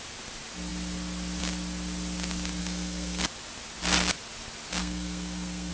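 Steady electrical mains hum over a background hiss, cutting out for most of the first second and again from about three and a half to five seconds in, with a sharp crackle right at the start and another about four seconds in.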